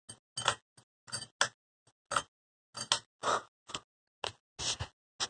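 The pull chain and fittings of a Hunter ceiling fan clicking and rattling as the fan is switched on and its blades start turning: a run of irregular sharp clicks, about three a second.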